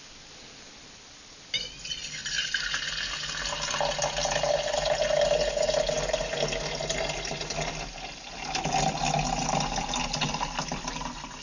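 Hot coffee poured from a stainless steel carafe into a stainless insulated mug, a steady stream filling the mug; the pouring starts about one and a half seconds in.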